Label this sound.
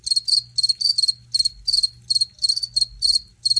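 cricket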